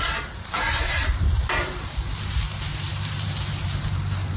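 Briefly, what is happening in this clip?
Hash browns frying in oil on a Blackstone flat-top griddle, sizzling steadily. Two metal spatulas scrape and clack against the steel cooktop as the potatoes are turned and pressed.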